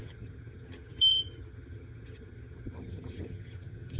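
Low steady hum under the pause, broken about a second in by one short high-pitched squeak. Near the end, faint rustling and light knocks as the paper is shifted and the hand with the marker moves back onto the page.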